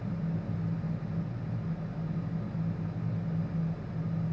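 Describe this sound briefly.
Tractor engine running steadily, heard from inside the cab as a constant low drone.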